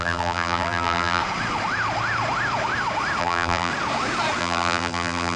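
Fire engine siren yelping, its pitch rising and falling quickly about two to three times a second, fading out near the end. A loud deep low sound cuts in just before the end.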